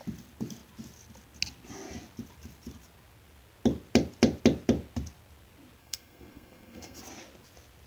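Footfalls on hard ground: a quick run of about six sharp knocks, roughly four a second, just before the middle, with scattered fainter knocks and scuffs around it.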